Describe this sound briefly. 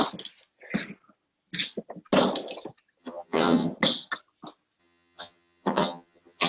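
Handling sounds: an irregular series of knocks, thuds and clatters, like doors, lids and containers being opened, shut and moved.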